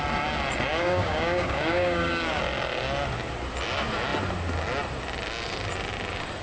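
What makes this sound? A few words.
engine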